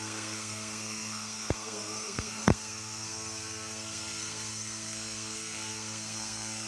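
A steady low electrical-sounding hum, with a few sharp clicks about one and a half to two and a half seconds in, the last of them the loudest.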